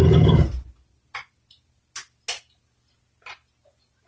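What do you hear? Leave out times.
Single-cylinder four-stroke engine of a 2004 Honda CRF250 dirt bike running steadily.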